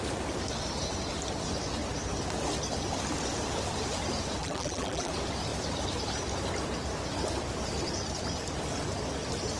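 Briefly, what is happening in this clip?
Steady rushing and trickling of river water, an even wash with no distinct splashes.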